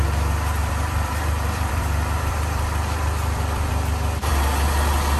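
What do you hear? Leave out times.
1976 Toyota Celica's 20R four-cylinder engine idling steadily with the hood open.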